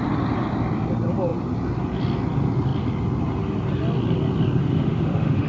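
Steady low rumble of a van's engine and road traffic at a roadside, with faint voices in the background.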